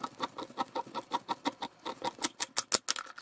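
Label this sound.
oil filter cutter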